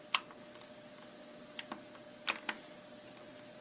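A few sharp light clicks and taps of a crochet hook and rubber bands against the pegs of a small clear plastic loom, the loudest about a third of a second in and a quick cluster of two or three about two and a half seconds in.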